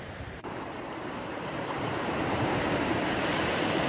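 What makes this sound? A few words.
waves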